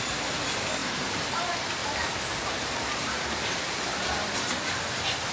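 Steady hiss of water after a flood-bringing typhoon, with a few faint bird chirps over it.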